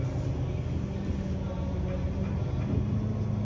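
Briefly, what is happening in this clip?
Passenger-cabin sound of an Otokar Kent C-12 diesel city bus under way.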